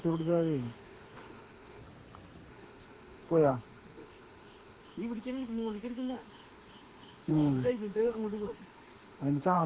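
Night insects chirring in one steady high-pitched drone, with low voices speaking a few short words several times over it.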